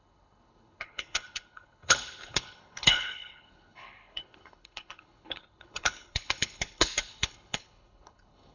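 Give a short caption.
Socket wrench on a cylinder-head bolt: scattered metallic clicks and clinks as the tool is turned and reset.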